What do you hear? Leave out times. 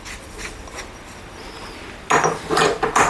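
Metal bearing-tool parts being handled on a workbench: faint ticks.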